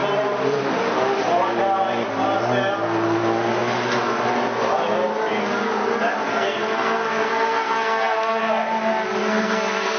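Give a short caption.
Several junior sedan speedway cars' four-cylinder engines running flat out around a dirt track, pitches rising and falling as the cars power through the turns and down the straights.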